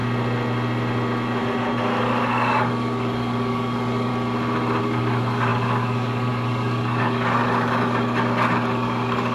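Grizzly vertical milling machine's spindle running with a steady hum while an edge finder turns in it. A few short bursts of mechanical noise come in over it as the table is cranked over by hand to the other side of the piston.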